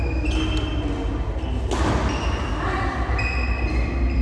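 A badminton racket cracks against a shuttlecock once, about two seconds in, with short high squeaks of court shoes on the sports floor around it. The hit rings out in the echo of a large sports hall over a steady low hum.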